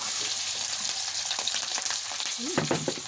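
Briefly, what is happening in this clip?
Chopped shallots, garlic and chilli sizzling in hot oil in a wok, with small clicks and scrapes of stirring.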